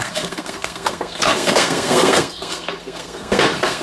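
A cardboard drone box being opened by hand and its clear plastic tray taken out: irregular rustling, sliding and scraping of cardboard and plastic packaging, with a sharp knock a little before the end.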